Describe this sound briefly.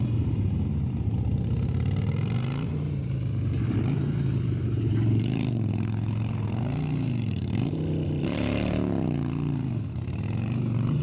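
Motorcycle engine revving up and down over and over as the bike is ridden through slow, tight turns.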